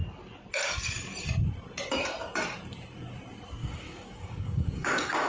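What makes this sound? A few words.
spoon and bowl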